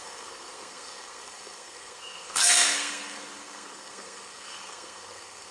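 A single rifle shot about two seconds in: one sharp crack that echoes briefly and dies away over about a second.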